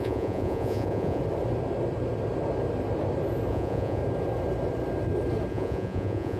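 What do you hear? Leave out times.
Taipei Metro high-capacity steel-wheel train heard from inside the car while running at speed: a steady rumble of steel wheels on rail with motor hum.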